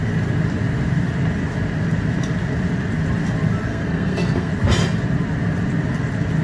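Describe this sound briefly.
Stir-frying on a gas hob: green vegetables sizzling in a hot pan under a steady rushing hum.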